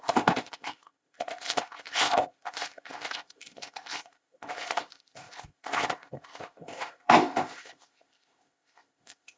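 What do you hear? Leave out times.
Foil wrapper of a pack of football trading cards being torn open and crinkled by hand, in irregular bursts of crackling and tearing with short pauses.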